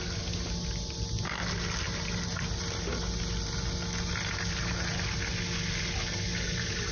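Water pouring steadily from a plastic bottle into a shallow plastic tray, after a single sharp click a little under one and a half seconds in.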